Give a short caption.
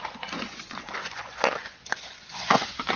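Footsteps crunching on gravel and a plastic bag rustling, with light knocks of cups being handled on a table.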